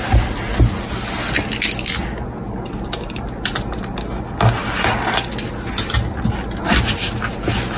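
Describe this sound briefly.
Cardboard shipping box being handled and opened by hand: scattered taps, scrapes and rustles of cardboard.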